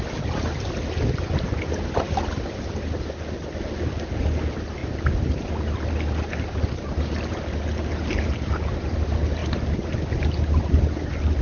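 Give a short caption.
Waterside ambience: a steady low rumble under gently lapping water, with scattered faint clicks and a few brief high chirps.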